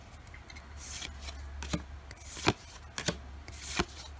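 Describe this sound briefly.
A small stack of Pokémon trading cards is flipped through by hand, each card slid from the front of the stack to the back. This gives a run of soft, irregular clicks and sliding sounds of card stock.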